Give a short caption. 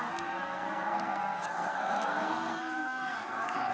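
Many Hereford calves bawling over one another, dozens of overlapping calls rising and falling without a break. This is the bawling of freshly weaned calves calling for their mothers.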